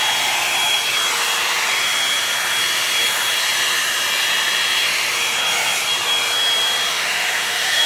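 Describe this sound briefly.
Revlon One-Step Volumizer hot-air brush running steadily: a rush of blown air with a high, steady whine over it. The sound shifts slightly now and then.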